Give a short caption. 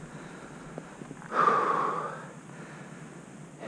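A person breathing heavily close to the microphone.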